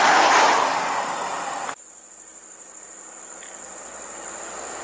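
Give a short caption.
Road vehicles driving past close by.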